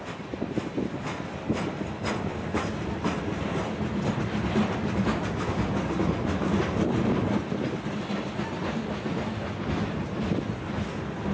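Freight cars of a passing CN freight train, centerbeam lumber flatcars and a covered hopper, rolling by close up: a steady rumble of steel wheels on rail with many sharp clacks from the wheels on the track.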